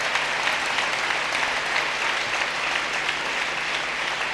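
Large seated audience applauding: dense, steady clapping from many hands, easing off slightly near the end.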